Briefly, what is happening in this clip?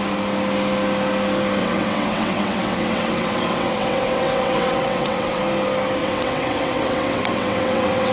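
Steady hum of a small motor over a constant hiss.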